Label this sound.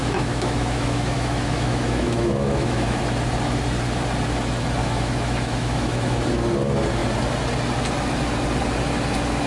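hot tub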